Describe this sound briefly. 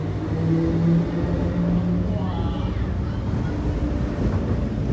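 East Rail line electric multiple-unit train running past close by along the platform as it pulls away, its motor whine rising in pitch in several steps as it speeds up, over a steady rumble of wheels on track.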